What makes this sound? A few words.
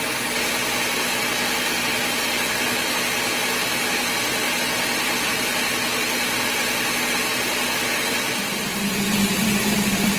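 blender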